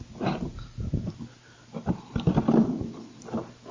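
Wooden hive frames being shifted and lifted in a wooden hive box: irregular knocks and scrapes of wood on wood, the loudest about two and a half seconds in.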